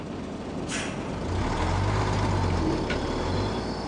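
Truck engine rumbling as it drives off, swelling about one and a half seconds in, with a short hiss of air about a second in.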